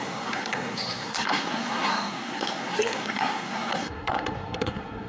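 Fingerboard clacking on a wooden ramp: many sharp clicks of the board's tail and wheels striking the wood, coming irregularly throughout.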